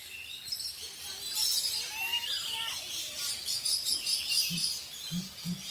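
Birds chirping, with short high whistled notes, then a low call repeated about twice a second starting near the end.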